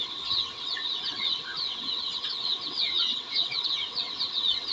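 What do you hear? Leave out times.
A large flock of young chickens peeping without pause: a dense chorus of short, high cheeps, with a steady hum underneath.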